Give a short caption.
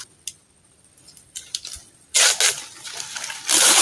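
Coconut palm frond being split along its midrib with a machete: dry leaflets rustling and the frond tearing in irregular bursts.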